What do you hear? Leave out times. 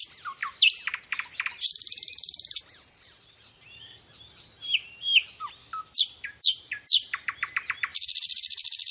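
Caged Eurasian hoopoes calling.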